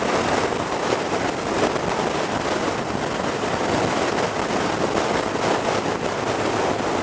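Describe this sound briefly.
Wind buffeting the microphone of a motorcycle riding at road speed on a blustery day: a steady rush of wind and road noise with no clear engine note.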